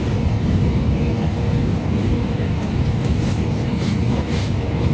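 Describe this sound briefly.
Cabin noise inside an Airbus A320-200 on approach to landing: a loud, steady rumble of engines and airflow over the fuselage, with a steady hum running through it.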